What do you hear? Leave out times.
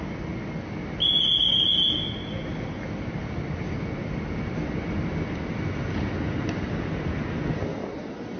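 Two train horn sounds over the steady rumble of trains.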